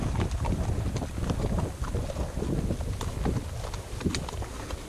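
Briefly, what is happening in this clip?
Hooves of Icelandic horses clip-clopping on a dirt trail, a quick uneven patter of strikes, over a steady low rumble of wind on the microphone.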